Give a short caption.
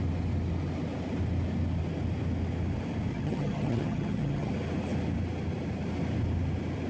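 Light propeller aircraft's engine and propeller droning steadily in level flight, heard from inside the cabin, with a strong low hum.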